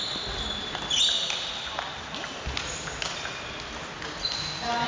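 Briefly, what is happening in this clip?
Table tennis balls clicking off bats and tables, many rallies overlapping across a busy sports hall, with players' voices talking in the background.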